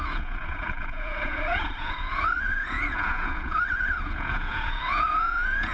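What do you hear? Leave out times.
An RC car's motor heard from on board as the car races on dirt. Its high whine climbs in pitch again and again as it accelerates and drops back between the climbs, over a steady low rumble.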